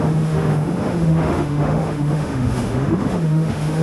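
Jet ski engine running under way, its pitch dropping about two and a half seconds in and climbing back shortly after, with wind buffeting the action camera's microphone.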